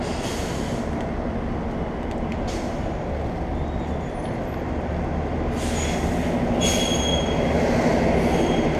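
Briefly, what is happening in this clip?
Wind and road noise on a bicycle-mounted action camera riding through city traffic.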